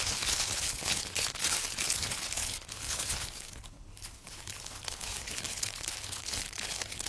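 Plastic film, like cellophane, crinkling and crackling densely, with two short dips about two and a half and three and a half seconds in, then cutting off suddenly near the end.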